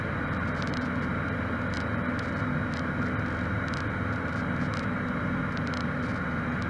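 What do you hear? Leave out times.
Steady drone of a Cessna 152 in cruise flight, its four-cylinder Lycoming engine and propeller heard from inside the cabin, even and unchanging.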